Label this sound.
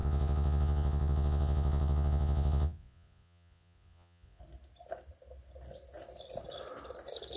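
coffee machine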